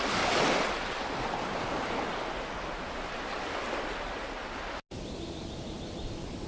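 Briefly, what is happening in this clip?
Nature ambience clips joined by two abrupt cuts: a muffled low rumble.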